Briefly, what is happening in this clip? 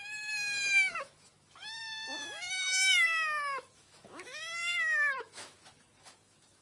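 Kitten meowing repeatedly.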